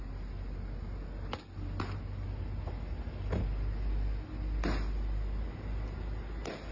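Five sharp knocks over a steady low rumble as a man gets into the driver's seat of a Mercedes-Benz SUV; one of the two loudest knocks, in the middle, is the driver's door being shut.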